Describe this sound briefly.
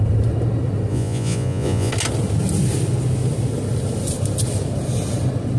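Car running at low speed, heard from inside the cabin as a steady low hum.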